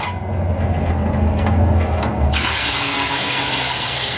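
Cordless electric ratchet running in two bursts as it backs out bolts: a short run that stops just after the start, then a longer run from about halfway to near the end, with small handling clicks in between.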